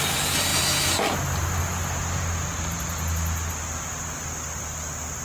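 Insects trilling steadily and high-pitched in the garden, with a single sharp knock just over half a second in and a low hum fading out in the first half.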